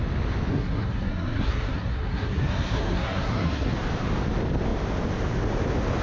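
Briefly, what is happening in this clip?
Strong wind buffeting the microphone: a loud, steady, low rumbling noise with no clear engine note.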